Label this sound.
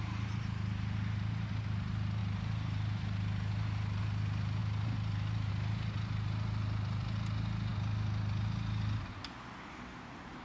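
motorcycle engine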